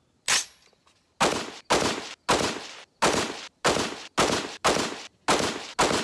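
Bear Creek Arsenal .308 AR-10 semi-automatic rifle firing a string of about nine shots: a single shot about half a second in, then eight more in quick succession, roughly two a second.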